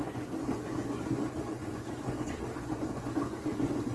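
Steady low mechanical hum with a faint hiss beneath it. One sharp click comes near the end.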